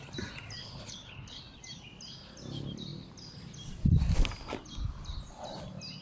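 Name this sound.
bird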